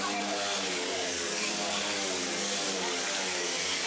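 Several grass track racing motorcycles, 500 cc single-cylinder speedway-type engines, racing together at full throttle. Their overlapping engine notes rise and fall as they drive through a bend.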